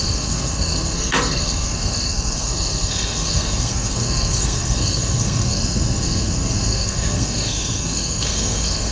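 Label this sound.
cricket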